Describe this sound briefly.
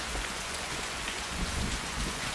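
Steady rain falling, with occasional low rumbles and thuds.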